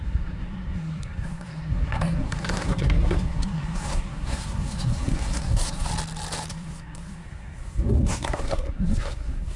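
Handling noise from backpack blower parts being unpacked and assembled: plastic wrapping rustling and crinkling, with irregular clicks and knocks of plastic parts. A steady low hum runs underneath until about eight seconds in.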